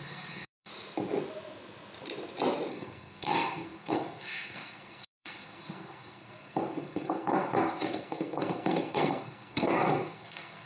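Light clicks, taps and brush scrapes of small gearbox parts being greased and fitted: a metal ring gear and the screwdriver's gearbox housing. The clicks come sparsely at first, then in a quick run, the loudest about ten seconds in as a part is pressed into the housing.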